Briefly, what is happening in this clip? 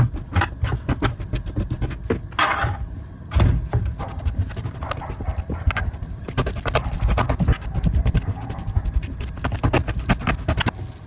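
Metal spoon scraping raw salmon flesh off the fish's skeleton and skin on a baking tray.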